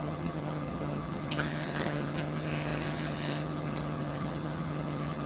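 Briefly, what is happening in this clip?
Steady electrical background hum made of several fixed tones.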